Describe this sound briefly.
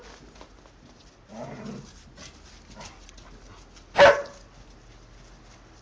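Rough Collie barking in play.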